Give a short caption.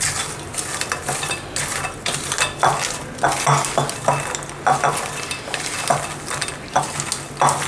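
A silicone spatula stirring roasted makhana (fox nuts) and chopped vegetables in a glass bowl.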